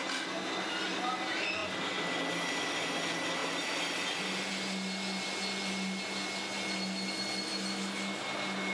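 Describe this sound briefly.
Steady din of foundry machinery.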